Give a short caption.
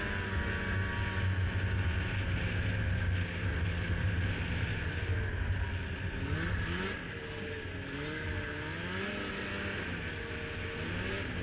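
Ski-Doo snowmobile's 583 two-stroke engine running under throttle with heavy wind and track noise.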